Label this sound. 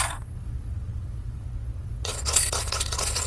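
coins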